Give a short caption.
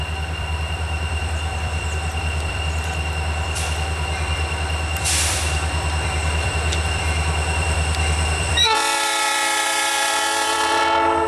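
Norfolk Southern SD40-2 diesel locomotive approaching, its low engine rumble growing slowly louder.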